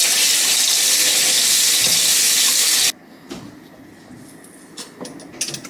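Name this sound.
kitchen tap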